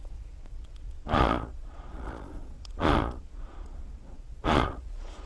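Three short, breathy exhalations, evenly spaced about a second and a half apart, over a faint low hum.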